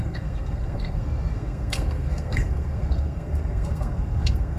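A person chewing a mouthful of soft, gravy-covered poutine fries, with a few faint clicks scattered through it.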